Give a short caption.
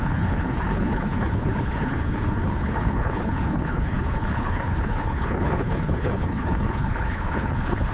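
Loud, steady wind rush with a constant high hum running through it, as from a camera carried on a bicycle racing round the track.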